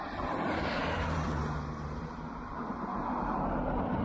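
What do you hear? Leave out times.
Road traffic: two vehicles pass by.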